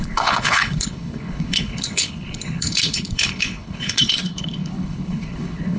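A small metal spanner clinking against the brake-light switch screw and nut on a motorcycle's rear brake lever as the nut is tightened: about ten light, irregular metallic clinks.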